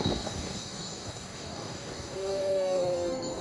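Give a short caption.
Wind and road rumble on a moving electric-converted Vespa scooter.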